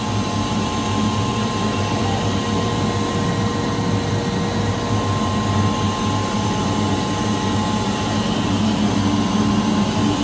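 Steady machine drone of a running PP hollow-sheet extrusion line: motors, pumps and blowers, an even rushing noise with a constant whine.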